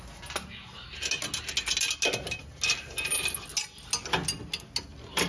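Ratchet wrench clicking in quick runs, with a few metal clinks, as it works a puller drawing a pushed-in front axle shaft back out of the differential housing.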